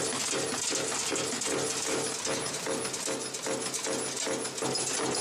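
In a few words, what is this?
stamping machine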